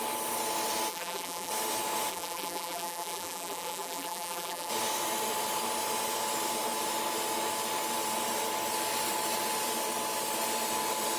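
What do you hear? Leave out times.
Hobby spray booth's extractor fan running steadily with a constant whine, joined by the hiss of an airbrush spraying primer.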